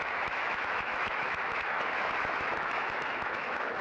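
Theatre audience applauding steadily at the curtain, a dense even clapping from the house.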